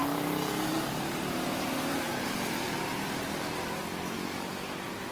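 A motor vehicle engine rises in pitch and fades away over the first couple of seconds, leaving steady street traffic noise.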